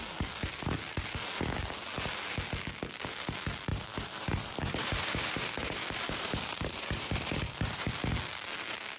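Samurai 500-gram multi-shot firework cake firing its finale: a rapid, dense string of launch bangs, about five a second, over a continuous crackle from the glittering stars. It stops briefly near the end before the next volley starts.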